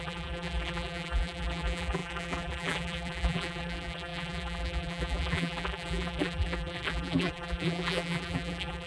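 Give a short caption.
Steady rain falling, with scattered sharp drips and taps through it.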